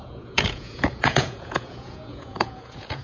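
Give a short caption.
Plastic DVD keep case being handled, opened and snapped shut.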